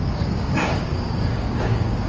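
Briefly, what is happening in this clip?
A steady, high-pitched drone of insects over a low, steady hum.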